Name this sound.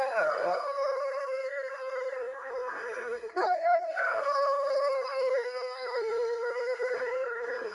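wolf-dog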